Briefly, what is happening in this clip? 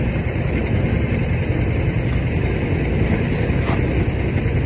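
An engine idling steadily, with a few faint clicks over it.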